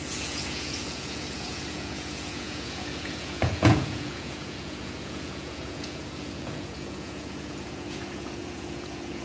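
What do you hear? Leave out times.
Batter-coated banana pieces deep-frying in hot oil in a cast-iron kadai.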